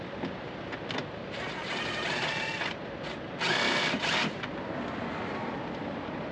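A 13/32 socket tool backing out the screws on a Kenworth T680's engine air filter housing, with two short, louder bursts of tool noise about three and a half seconds in, over a steady background din.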